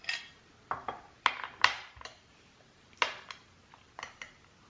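A series of light clinks and taps from hard objects being set down or knocked together, each ringing briefly, with about ten in all and a pause in the middle.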